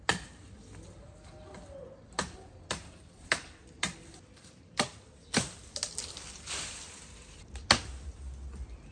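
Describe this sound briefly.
Sharp snaps and cracks of tree branches being broken off, about fifteen of them at irregular intervals.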